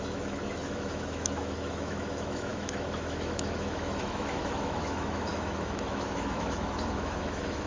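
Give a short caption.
Reef aquarium's pumps and water flow running steadily: a low electrical hum under a constant wash of moving water.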